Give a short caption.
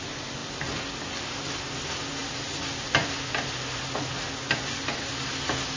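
Squid and other seafood sizzling in a frying pan with black pepper spice paste and fish stock, under a steady low hum. A spatula stirs and knocks against the pan.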